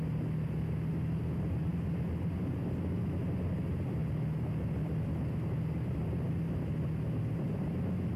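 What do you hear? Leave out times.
Motorcycle engine running steadily under way, its low hum shifting slightly in pitch, with wind rushing over the microphone.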